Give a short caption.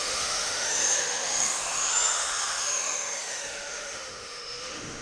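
FMS F-16's 70mm electric ducted fan whining in flight, its pitch rising and falling with the throttle.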